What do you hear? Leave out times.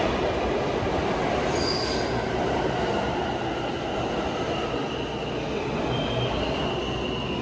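R160 New York City Subway train running, a loud steady rumble of wheels and rails that slowly grows quieter.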